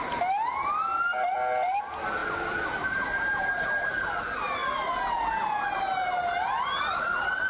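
Several emergency vehicle sirens, from the passing Turkish ambulances and police vehicles, wailing and overlapping, each slowly rising and falling in pitch. A short horn blast sounds about one and a half seconds in.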